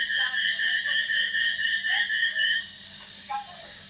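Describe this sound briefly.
Rhythmic animal calls in the background.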